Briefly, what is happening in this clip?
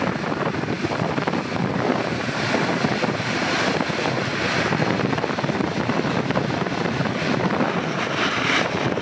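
Airliner engines running on the runway: a steady, even rush of engine noise with no clear rise or fall.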